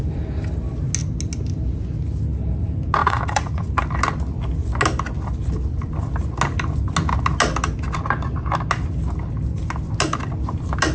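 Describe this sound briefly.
Gloved hands working on motorcycle parts, giving irregular clusters of short sharp clicks and taps of tools and metal parts being handled, over a faint steady low hum.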